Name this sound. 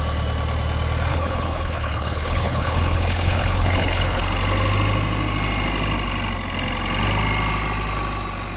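backhoe loader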